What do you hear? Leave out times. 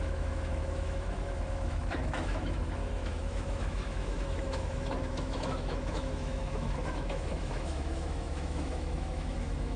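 Two mini excavators' diesel engines running steadily while they dig, with a few sharp clanks from the buckets and arms working the mud.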